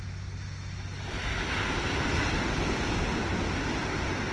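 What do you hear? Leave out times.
Outdoor wind and surf noise, with wind rushing over the microphone and a steady low hum underneath.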